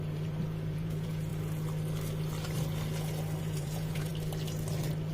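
Hot water pouring from a kettle into a plastic blender jar over frozen ewedu leaves and okra, a faint, even splashing trickle.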